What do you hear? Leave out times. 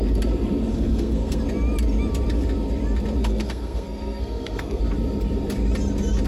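Airliner cabin noise as an Airbus A320-family jet taxis onto the runway: a steady low rumble from the engines and the wheels rolling, with small clicks and rattles from the cabin.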